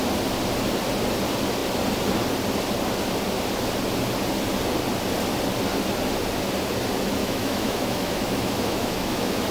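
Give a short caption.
Steady, even rushing roar of a hydroelectric powerhouse, like running water, with no breaks or strokes.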